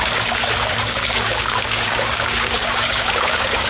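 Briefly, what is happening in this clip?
Steady trickling and splashing of water pouring into a small fish pond, with a faint steady hum underneath.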